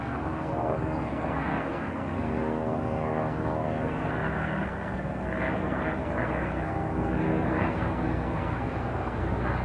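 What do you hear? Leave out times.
Small single-engine propeller plane flying overhead with a steady engine drone.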